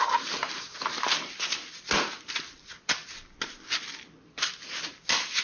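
Dry rice grains rustling and clicking as they are poured and pushed by hand through a narrow opening into a small shooting-rest bag. The sounds are irregular and start and stop, with a sharper click about two seconds in and a brief lull a couple of seconds later.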